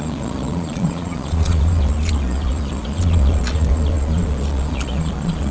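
Eating sounds: scattered small clicks of wooden chopsticks against a turtle-shell bowl as noodles are lifted and eaten. A low wind rumble sits on the microphone from about one and a half seconds in.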